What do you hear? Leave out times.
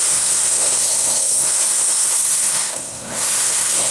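15-inch gauge steam locomotive River Irt hissing loudly as steam blows from its open cylinder drain cocks while it starts away with its train.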